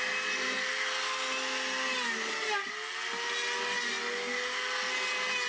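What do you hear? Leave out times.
Large powered wood-sawing machine running and cutting timber: a steady motor drone whose pitch dips and recovers under load.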